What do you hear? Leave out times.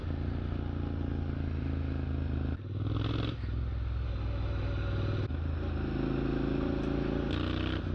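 Motorcycle engine running under way, heard from the bike's own handlebar camera, its pitch climbing and dipping several times with the throttle.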